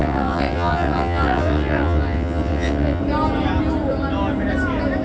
Soundscapes > Urban
On a Bus in Palermo
Palermo Bus, people chatting